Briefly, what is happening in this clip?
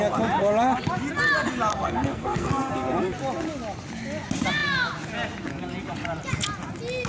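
Players' voices calling and chatting.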